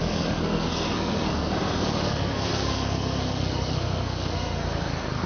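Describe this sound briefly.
Vohl VL-350 loader-mounted snow blower running: its 350 hp John Deere diesel engine and the carrying wheel loader's engine make a steady, heavy drone.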